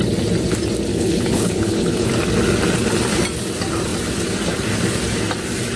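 Pork ribs sizzling in hot oil in a steel wok as they are stir-fried with a metal ladle, a steady frying noise over a low rumble.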